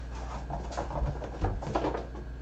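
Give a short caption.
Kittens moving about the room.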